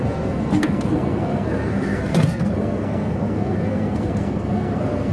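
Steady railway-platform background noise with faint distant voices, and two sharp clicks of a steel ladle against the pot and foil bowls as food is served.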